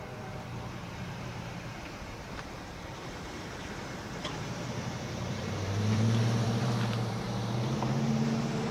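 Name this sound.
train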